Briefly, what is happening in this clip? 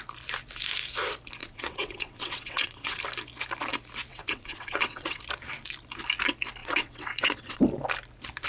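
Close-miked eating of shrimp pizza: crisp bites into the crust and continuous wet chewing, full of irregular crunches and crackles.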